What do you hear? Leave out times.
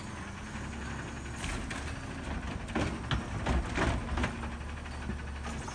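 Front-loading garbage truck with a carry-can arm.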